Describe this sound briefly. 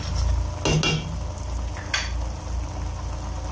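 Chicken and vegetables being stirred in a stainless steel pot, the spatula knocking against the pot several times at uneven intervals.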